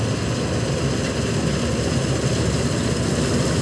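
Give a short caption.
Combine harvester running while cutting the crop, its engine and threshing machinery making a steady mechanical noise. The noise grows gradually louder as the machine comes closer.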